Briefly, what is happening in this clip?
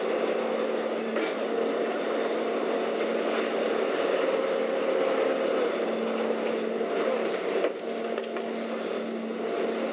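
Leach 2R-II rear-loader garbage truck running steadily, with a held hydraulic whine while a waste cart is winched up and tipped into the hopper.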